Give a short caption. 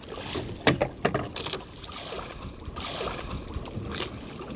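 Wind on the microphone and water moving around a small fishing boat, broken by a few sharp knocks and clicks.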